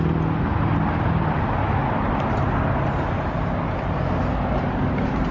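Subaru WRX STI's turbocharged flat-four boxer engine idling steadily while it warms up, heard through the open driver's door.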